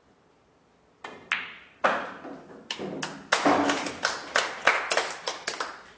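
A quick, irregular run of about a dozen hard clacks and knocks of pool balls striking one another, starting about a second in and ending with the window, each with a short ring.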